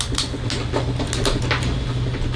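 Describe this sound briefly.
Pens writing on paper on a table.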